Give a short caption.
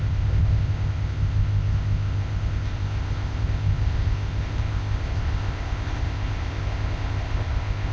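Car driving on a rain-wet highway, heard from inside the cabin: a steady low rumble of engine and road noise with a hiss of tyres on the wet pavement.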